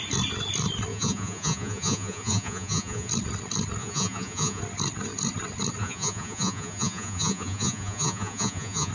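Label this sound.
cat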